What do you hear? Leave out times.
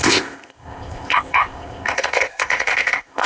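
A string of sharp mechanical clicks and clunks from household latches and locks: cabinet doors closing, a brass slide bolt pushed home, a doorknob lock and deadbolt being turned.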